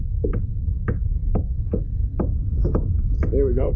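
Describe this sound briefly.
Scattered knocks and clicks from the kayak and fishing gear.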